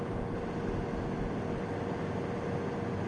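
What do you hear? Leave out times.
John Deere 7800 tractor's six-cylinder turbo diesel running, heard inside the cab.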